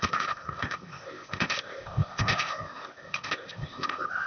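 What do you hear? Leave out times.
Hammer tapping on a wooden sofa frame and on pincers while old nails and tacks are knocked and pulled out: irregular sharp knocks, some in quick pairs.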